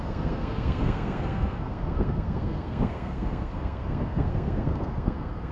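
Wind buffeting the microphone of an action camera mounted on the outside of a moving vehicle, mixed with road noise: a loud, gusty low rumble.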